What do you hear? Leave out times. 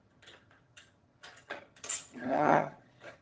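Small metal clinks and taps of a nut, washer and tools being handled while a nut is started on a front-suspension bolt by hand.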